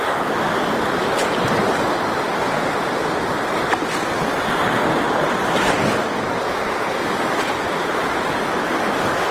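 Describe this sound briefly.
Ocean surf breaking and washing around, heard close up from among the waves.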